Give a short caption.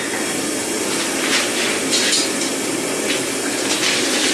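Hand hammer striking a slot punch driven into a red-hot steel axe blank on the anvil, punching the axe's eye.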